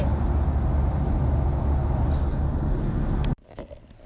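Road noise inside a car cabin at highway speed: a loud, steady low rumble that cuts off abruptly about three and a half seconds in.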